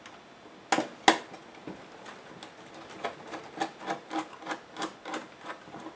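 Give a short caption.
Plastic laptop case parts being handled and pried apart: irregular clicks, snaps and taps of plastic clips and panels, some in quick clusters.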